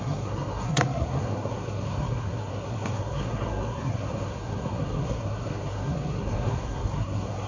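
Steady low hum of kitchen machinery, with one sharp click about a second in.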